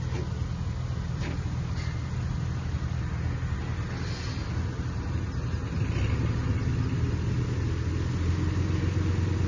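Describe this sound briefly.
Diesel engines of earthmoving machinery running steadily.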